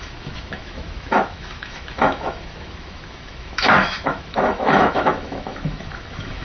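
Bulldog puppy eating kibble from a bowl on a tile floor: a series of knocks and clatters of the bowl and food, the loudest about four seconds in, with a short run of them just after.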